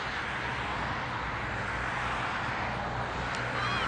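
Steady outdoor background noise on a sports field: an even hiss over a low hum. Near the end a single click is followed by a short high-pitched sound that rises and falls.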